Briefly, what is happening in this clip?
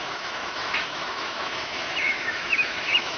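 Gas cutting torch flame hissing steadily as it heats a metal pipe to bend it.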